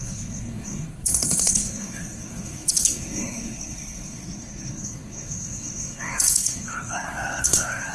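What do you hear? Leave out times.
Caged rambatan doraemon songbird singing.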